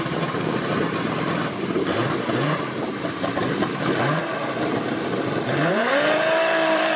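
Turbocharged Toyota Supra drag car's 2JZ-GTE engine idling roughly on the start line with a few short throttle blips. About five and a half seconds in it revs up quickly and holds steady at high revs.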